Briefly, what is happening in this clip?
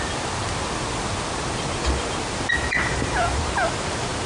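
Wild turkeys calling: a few short, sharp calls.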